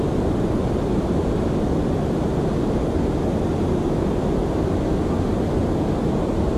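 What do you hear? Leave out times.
Steady low rumble of wind and moving water around a small fishing boat on a river.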